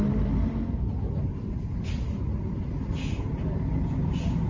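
Diesel coach engines idling, a steady low rumble, with three short hisses of released compressed air from the coaches' air systems about two, three and four seconds in.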